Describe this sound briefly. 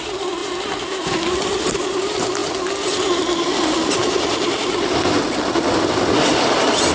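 Electric motor and gears of a Traxxas TRX-4 RC crawler whining at crawling speed, the pitch wavering with the throttle.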